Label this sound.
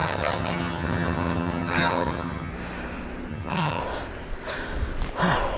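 breathing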